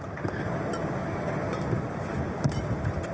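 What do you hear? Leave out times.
Badminton rally: a few sharp racket strikes on the shuttlecock over a steady low arena rumble.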